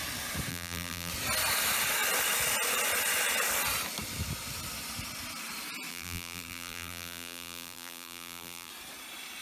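Tricity Bendix WDR1040W washing machine filling: water hissing in through the inlet valve. The hiss is loudest from about a second in and cuts off suddenly around three and a half seconds in, leaving a fainter hiss with scattered low thumps.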